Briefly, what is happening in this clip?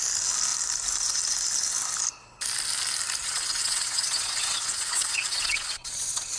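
Chopped onion, capsicum and green chillies sizzling in oil in a kadai while a slotted spatula stirs them, its clicks against the pan heard over the steady hiss.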